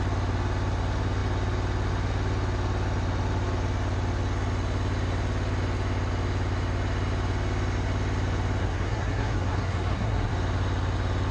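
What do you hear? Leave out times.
Steady, unchanging low drone of a running motor.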